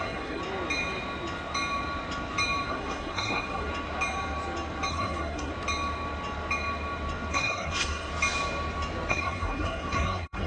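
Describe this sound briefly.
Railroad crossing bell ringing steadily throughout.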